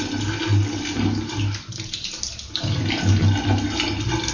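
Water running from a tap into a bathroom sink, easing off briefly about two seconds in.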